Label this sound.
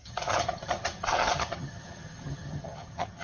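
wooden spoon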